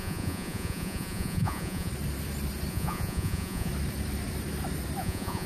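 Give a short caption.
An unidentified animal's short cries, repeated at irregular intervals.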